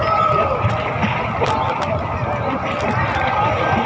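Distant, indistinct voices of people in a swimming pool, with a single sharp click about one and a half seconds in.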